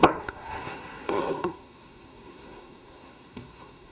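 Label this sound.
spoon and bowl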